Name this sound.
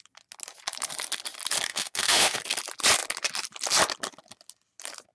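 card pack wrapper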